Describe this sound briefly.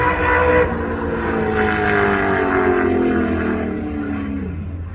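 Ford 289 Windsor V8 of a 1966 Mustang race car, open through twin megaphone exhausts, running hard at high revs.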